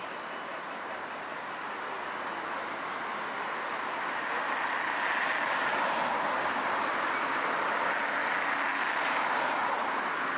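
Cars passing close by on a city street, with engine and tyre noise swelling as a line of traffic goes past. The noise is loudest in the second half.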